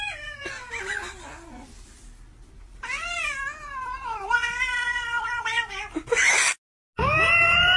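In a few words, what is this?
cat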